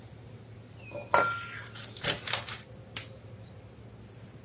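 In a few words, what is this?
hand mixer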